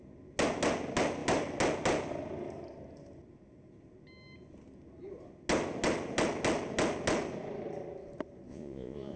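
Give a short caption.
Smith & Wesson Performance Center ported M&P 9 pistol firing 9mm rounds in about eight quick strings of several shots each.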